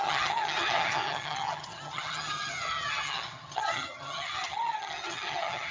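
A group of cricket players and onlookers shouting and cheering in celebration, with many voices calling over one another.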